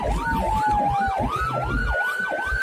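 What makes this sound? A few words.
siren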